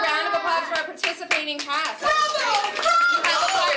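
A few sharp hand claps, bunched in the first half, among several people's voices.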